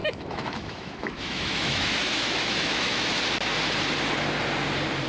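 A loud, steady rush of wind and water hiss from a small boat running at speed, setting in about one and a half seconds in, with a faint low hum underneath.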